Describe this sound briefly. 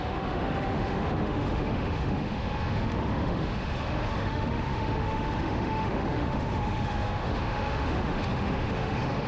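Electric go-kart running at speed: the motor's whine rises and falls in pitch as the kart speeds up and slows, over a steady rumble.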